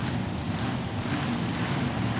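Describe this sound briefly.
Monster truck engines running steadily, an even low engine note with no revving.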